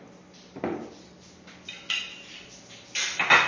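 A metal spoon knocking and scraping in a glass baking dish while spreading diced pineapple: two dull knocks about a second apart, then louder, brighter clattering near the end.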